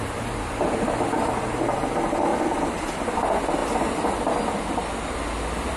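Hookah water bubbling in the glass base as smoke is drawn through it. The bubbling starts about half a second in and lasts about four seconds.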